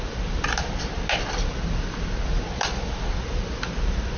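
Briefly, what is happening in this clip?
A handful of sharp, irregularly spaced clicks and taps from a Panasonic DMC-TS30 compact camera's body being handled and worked apart by hand.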